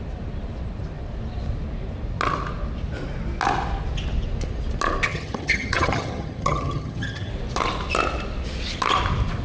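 A pickleball rally: about a dozen sharp pops of paddles striking the hard plastic ball, sparse at first and coming faster from about halfway through.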